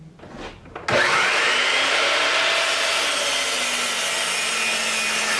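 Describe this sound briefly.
A round wooden post knocking a few times as it is handled on the bench.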